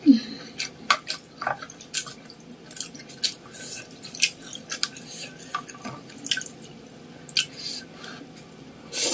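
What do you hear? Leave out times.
Close-up wet mouth sounds of eating spicy ramen noodles: scattered sharp lip smacks and chewing clicks.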